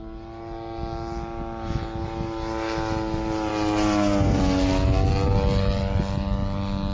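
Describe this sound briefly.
Engine and propeller of a 35%-scale GoldWing Sbach radio-controlled aerobatic plane flying a pass: the drone grows louder and slightly higher in pitch.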